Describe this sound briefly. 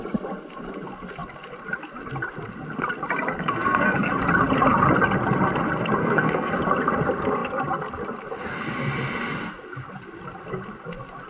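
Scuba breathing underwater through a regulator.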